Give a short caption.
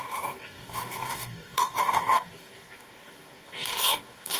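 Spoon scraping and knocking against the inside of a cooking pot in several bursts of quick strokes, as thick maja blanca pudding is scooped out.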